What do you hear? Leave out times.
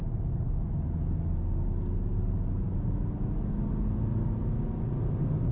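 VW Golf GTD's 2.0 TDI four-cylinder diesel driving along with a steady low rumble of engine and road noise.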